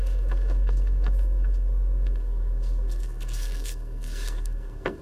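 Low steady rumble of a car heard from inside the cabin, which falls away about halfway through. Then rustling as bags are handled and loaded through a car's rear door, with one sharp click near the end.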